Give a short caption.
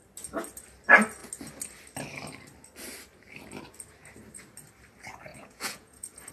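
Small dogs play-fighting, with growls and wheezy snorting breaths.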